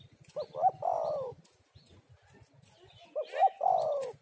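Spotted dove cooing: two calls about three seconds apart, each a couple of short notes running into a longer falling coo. Small birds chirp faintly in the background.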